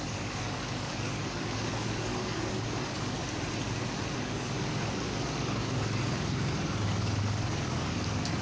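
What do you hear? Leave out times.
Water splashing and bubbling in a crowded koi holding tank, over a steady low hum.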